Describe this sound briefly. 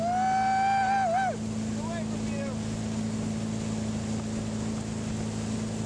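Ski boat engine running steadily at speed, with a constant hiss of spray and wind.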